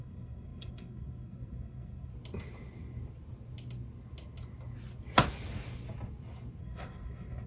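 Scattered light clicks over a steady low hum, with one sharper click about five and a half seconds in.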